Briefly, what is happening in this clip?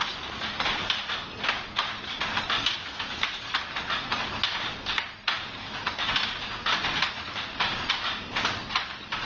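Wooden handlooms in use, clacking without pause: a dense, irregular clatter of wooden knocks.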